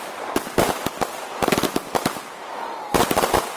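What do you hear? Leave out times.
Aerial fireworks going off: a long, irregular run of sharp bangs from bursting shells, some in quick clusters, with a hissing crackle between them.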